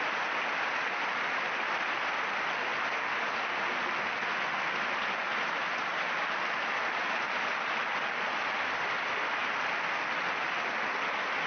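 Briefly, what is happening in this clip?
A large audience applauding steadily.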